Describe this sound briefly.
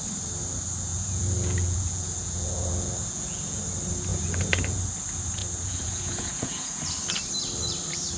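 Steady high-pitched insect chorus of crickets or cicadas.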